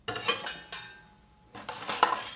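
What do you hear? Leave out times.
A steel knife and metal scrapers chopping, scraping and clinking on the steel freezing plate of an ice cream roll machine as red dragon fruit is cut up. The sound comes in irregular bursts of strokes with short rests between.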